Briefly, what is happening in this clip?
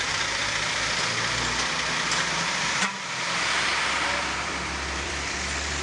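Road traffic driving past close by: the engines and tyres of passing vehicles.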